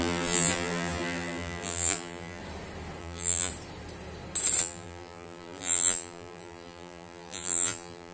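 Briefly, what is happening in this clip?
Stick (arc) welder tack-welding the kerf-cut bend of a square hollow steel pipe.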